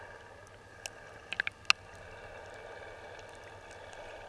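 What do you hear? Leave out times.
Underwater sound picked up by a camera just below the surface.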